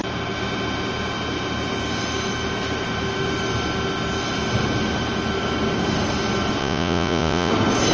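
Double-deck electric commuter train running at a station platform: a steady rumble with several steady high whining tones over it.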